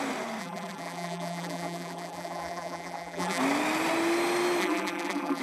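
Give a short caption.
Electric countertop blender beating oil, milk and sugar until the sugar dissolves.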